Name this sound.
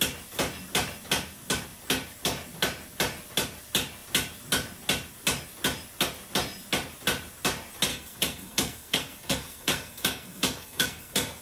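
power hammer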